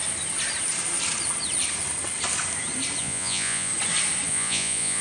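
Outdoor ambience: a steady high-pitched insect drone, with birds giving short downward-sliding chirps about twice a second over a low rumble. Near the end comes a quick run of short, low calls.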